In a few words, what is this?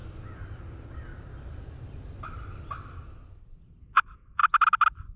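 turkey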